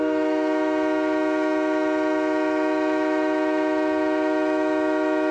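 Ice hockey arena goal horn, the Tucson Roadrunners' goal horn, sounding one long steady blast: a chord of several tones that comes in suddenly at full strength, signalling a goal. It is heard dry, without added reverb.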